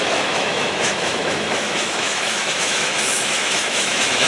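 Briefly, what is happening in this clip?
Freight cars of a passing train rolling by, their wheels clicking over the rail joints.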